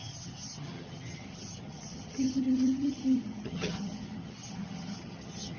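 Rhythmic rubbing strokes by hand at a kitchen counter, about two to three a second, with a single sharp click about three and a half seconds in.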